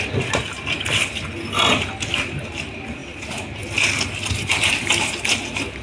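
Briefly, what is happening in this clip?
Glitter slime being pressed, poked and pulled apart by hand, with an air bubble trapped in it: faint, irregular sticky clicks and squelches, a few louder ones scattered through.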